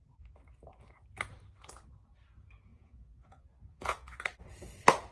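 Drinking from a plastic bottle and handling it: a quiet sip, then two sharp plastic clicks about a second in and a cluster of clicks and crackles near the end, the loudest just before the end.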